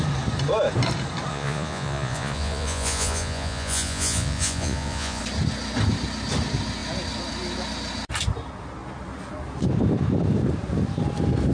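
Town street sounds: a motor vehicle running steadily for several seconds, cut off suddenly, then voices talking.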